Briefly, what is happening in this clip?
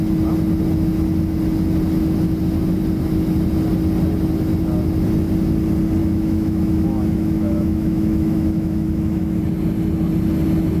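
Steady jet airliner cabin noise in flight: engine and air rumble with a constant hum heard through the cabin.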